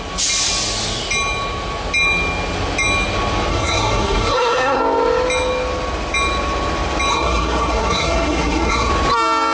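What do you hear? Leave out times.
Horn of a Norfolk Southern diesel freight locomotive passing.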